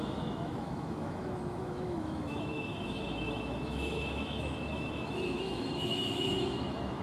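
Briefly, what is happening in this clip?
Steady city road traffic noise.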